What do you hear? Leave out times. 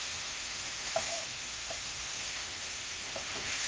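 Sliced bitter melon and ground beef sizzling in a frying pan while a wooden spatula stirs them, with irregular sharp knocks of the spatula against the pan.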